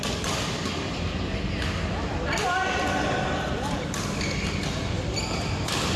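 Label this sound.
badminton racket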